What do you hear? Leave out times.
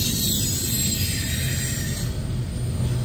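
Freight train cars rolling past with a steady low rumble.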